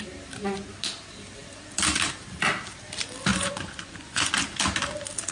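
Irregular sharp clicks and taps, several over a few seconds, from markers and plastic stencils being handled and set down on the table close to the phone.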